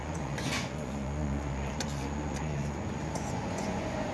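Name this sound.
vehicle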